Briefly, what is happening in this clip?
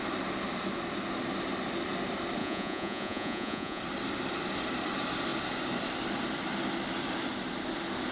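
Jet engines of a Boeing 747 freighter running at taxi power.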